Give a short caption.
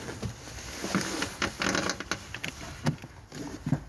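Hand tools working in a car's engine bay: a few knocks and some clatter.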